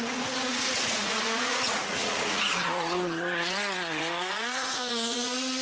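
Rally car engine revving hard and falling back as the car slides sideways through a hairpin, with tyre squeal. The engine pitch swings up and down several times, fast in the middle, and ends on a held high note.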